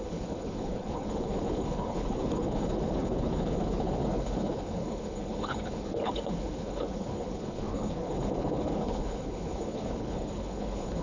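Steady low vehicle rumble heard from inside a car stopped in highway traffic, swelling a little twice, with a few sharp clicks about five and a half seconds in.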